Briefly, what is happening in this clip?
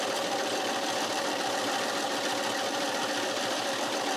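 Brother electric sewing machine running steadily, its needle stitching through fabric at an even speed.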